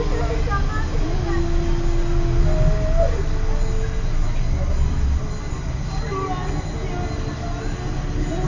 Saundatti, Near Khadi Kendra, Muezzin / bells / insect
India, Karnataka, Saundatti, Muezzin, bells, insect
Karnataka, India, 19 February 2011